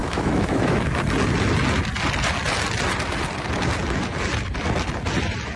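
Typhoon winds driving heavy rain across a street. The wind gusts and rumbles on the microphone and is heaviest about a half to one and a half seconds in.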